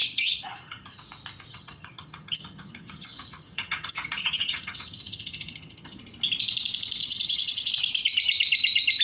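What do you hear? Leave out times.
Lovebird chattering in long, fast, high-pitched trills.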